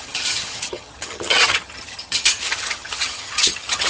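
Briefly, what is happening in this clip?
Camping gear being handled and set down: irregular knocks and clatters from a black plastic folding crate and a storage box.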